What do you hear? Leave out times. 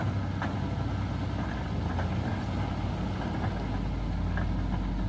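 Dump truck's diesel engine running steadily as its bed tips, with rocks knocking and clattering as the load slides out.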